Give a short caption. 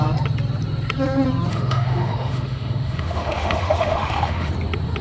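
A rooster crowing.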